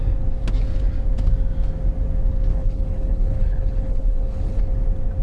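2017 Chevrolet Colorado pickup coasting at a few miles an hour, heard from inside the cab: a steady low rumble of the running truck and its tyres, with a thin steady whine over it.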